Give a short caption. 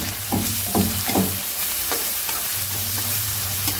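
Onions, ginger-garlic paste and turmeric sizzling in hot oil in a metal kadai while a spatula stirs and scrapes them against the pan in quick, repeated strokes.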